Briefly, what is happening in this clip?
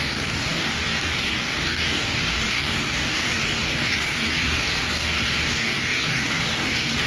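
HO scale model train rolling by: the metal wheels of a long string of hopper cars running on the track, making a steady, even hiss-like rumble.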